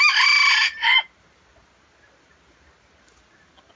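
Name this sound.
rooster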